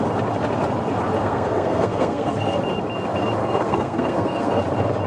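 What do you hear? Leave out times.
A 15-inch gauge miniature passenger train running, heard from an open carriage: a steady rumble and clatter of wheels on rail.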